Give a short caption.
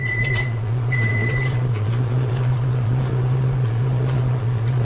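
Microwave oven running with a steady low hum.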